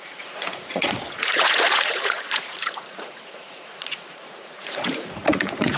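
Water splashing and knocks against a kayak in two bursts, about half a second in and again about four and a half seconds in, as a hooked bass is brought to the kayak.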